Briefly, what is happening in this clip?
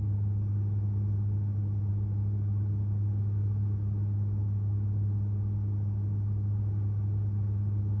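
Steady low drone of a De Havilland Canada Dash 8 Q400's Pratt & Whitney PW150A turboprops and six-bladed propellers, heard inside the cabin beside the wing. It is a strong, even hum with a fainter overtone above it.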